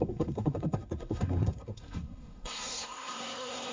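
Rotten wooden boat frame being wrenched loose by hand, a rapid run of irregular knocks and cracks. About two-thirds in, a cordless oscillating multi-tool starts abruptly and runs with a steady buzz against the frame.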